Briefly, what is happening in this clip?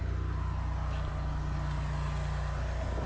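High-pressure drain jetter running steadily with a constant engine hum while its hose jets water up a stormwater pipe to clear a tree-root blockage. Rushing, splashing water sounds along with it as dirty water is flushed back out of the kerb outlet.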